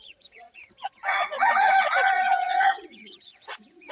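A rooster crows once, a pitched call of under two seconds that ends on a held note, starting about half a second in. Around it, grey francolin chicks keep up soft, short peeping chirps, and two sharp clicks come near the end.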